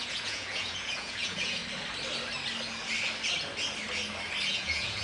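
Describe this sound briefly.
Male koslet-mutation lovebird chattering.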